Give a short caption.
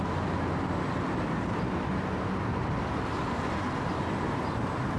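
Street traffic.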